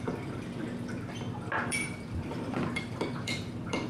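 Metal spoon stirring melted soap base in a small glass measuring cup, clinking against the glass about six times at uneven intervals, each clink ringing briefly.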